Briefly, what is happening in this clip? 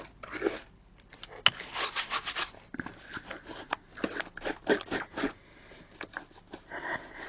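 Fingertips rubbing dried masking fluid off a black acrylic-painted paper page.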